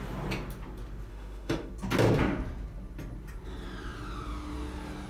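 Otis Gen2 lift's sliding glass doors closing: a click, then a loud thud a moment later as the doors shut. A faint whine sliding down in pitch follows.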